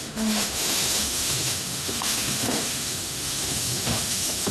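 Thin plastic shopping bag crinkling and rustling as a boxed kit is pulled out of it, with a few light knocks of the box.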